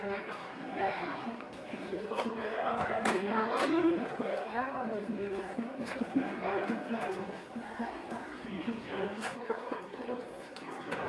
Siachilaba Primary School, Binga, Zimbabwe - in between lessons...
… walking in between the class rooms of Siachilaba Primary School in Binga
7 November 2012